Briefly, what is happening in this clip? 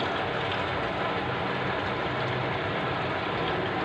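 Water running steadily from a hose into the small plastic tank of a Symphony Ice Cube personal air cooler as the tank fills.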